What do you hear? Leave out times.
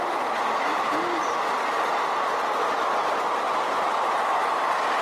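Express passenger train's coaches passing at speed, a steady loud rush of wheels on the rails.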